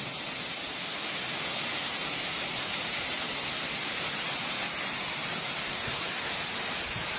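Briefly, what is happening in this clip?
Heavy downpour in a thunderstorm: rain pouring down in a steady, even hiss.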